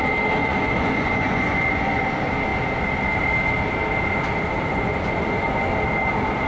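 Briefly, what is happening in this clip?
Steady mechanical rumble with a constant high-pitched whine and a lower hum running through it, swelling a little in loudness at times but never stopping.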